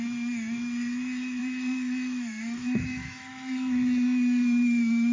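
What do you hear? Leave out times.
Westcott iPoint Evolution battery-operated electric pencil sharpener whirring steadily as it grinds a pencil to a point.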